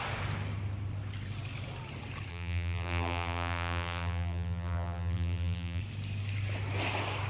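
Small waves washing up and back over a pebble beach, a hiss of water over stones swelling about every three to four seconds, over a steady low hum.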